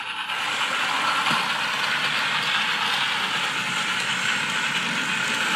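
Battery-powered remote-control toy train locomotive running on plastic track, its small electric motor and plastic gears giving a steady rattling whir that starts abruptly.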